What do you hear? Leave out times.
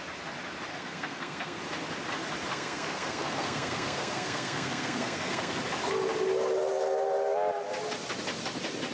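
Heritage steam-hauled passenger train passing.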